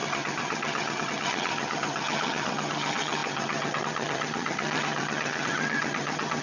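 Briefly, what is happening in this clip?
Small farm tractor's engine running steadily with a fast, even clatter as it tows a loaded trailer slowly across gravel.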